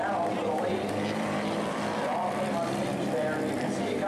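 Steady low engine hum of vehicles idling, with a distant, unintelligible voice over the track's public-address loudspeakers.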